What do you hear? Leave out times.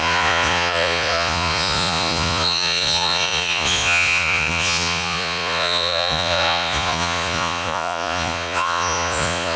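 A basketball game on a hardwood gym court: a ball bouncing on the floor and players running, with voices from players and spectators. The sound echoes in the large hall.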